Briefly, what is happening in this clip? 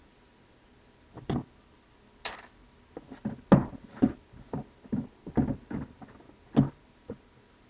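Scattered sharp knocks, taps and light rubs from a tablet's cardboard retail box being handled, turned over and opened, with its lid lifted off.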